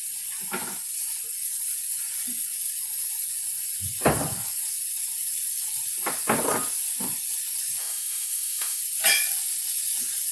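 Chicken breasts frying in butter in a skillet, a steady sizzle, broken by a few short knocks and clinks, the loudest about three and a half seconds in.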